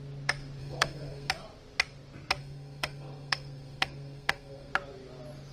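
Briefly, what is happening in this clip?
Ball-peen hammer tapping steel bolts into the flange of a StuG III G tank final drive, metal on metal.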